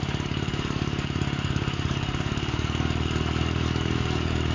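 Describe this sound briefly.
Small model steam engine running fast: a quick, even chuffing and whirring from the engine, its flywheel pulley and the belt-driven line shaft.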